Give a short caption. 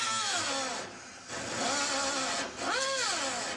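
Small handheld grinder cutting into the truck's sheet-steel body: a high motor whine that rises and falls in pitch again and again as the wheel is pressed into the metal and eased off, with a hissing grind, letting up briefly a few times.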